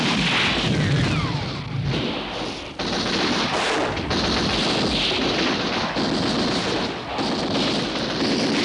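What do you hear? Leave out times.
Battle sounds of gunfire and artillery shell bursts, a dense run of shots and explosions.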